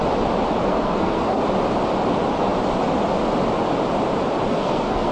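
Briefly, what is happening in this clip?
Pacific surf on a sandy beach as a steady, continuous wash, with wind buffeting the microphone.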